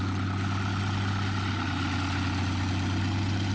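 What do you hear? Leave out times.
Engine and propeller of an ultralight Caudron G-III replica biplane running steadily as it taxis on grass, growing louder as it comes closer.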